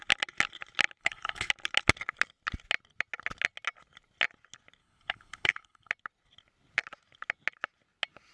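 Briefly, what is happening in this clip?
Irregular crackling, scraping and sharp clicks of a GoPro strapped to a dog's neck, knocking and rubbing against the collar and fur as the dog moves around.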